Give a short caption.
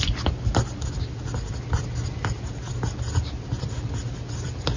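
Mechanical pencil writing on textbook paper: quiet, irregular scratching strokes of the lead with small ticks, over a steady low hum.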